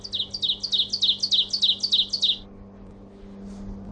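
A songbird sings a fast run of about a dozen short, high, falling notes, roughly five a second, for about two and a half seconds and then stops. A steady low hum runs underneath.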